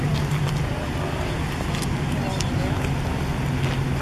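A steady low engine-like hum, with faint voices in the background.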